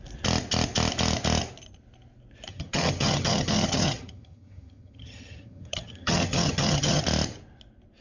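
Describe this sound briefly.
Air hammer with a chisel bit cutting the copper end windings off an electric motor's steel stator, in about eight short bursts of rapid hammering with pauses between.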